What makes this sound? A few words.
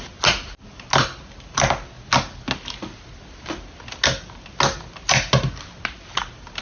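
slime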